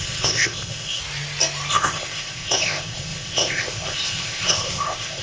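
Metal spatula scraping and knocking against an aluminium kadai as cauliflower and potato pieces are stirred and sautéed in spice paste on medium heat. There are irregular clicks and scrapes about once or twice a second over a faint sizzle.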